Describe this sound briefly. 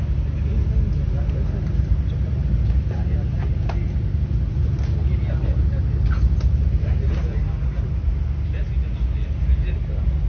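Steady low rumble inside the passenger coach of a moving Vande Bharat electric train, with indistinct passenger voices in the background.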